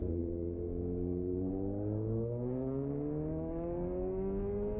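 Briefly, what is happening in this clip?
Kawasaki Z900 inline-four engine running under way.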